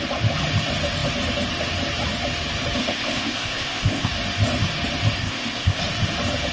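Original Prusa i3 3D printer at work: its stepper motors buzz in short, uneven bursts as the print head moves back and forth, over a steady whir of cooling fans.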